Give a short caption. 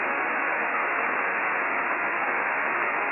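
Steady hiss of an Icom IC-9700 transceiver receiving in upper sideband on the RS-44 satellite's downlink, with no station transmitting: only band noise, cut off above about 3 kHz by the sideband filter.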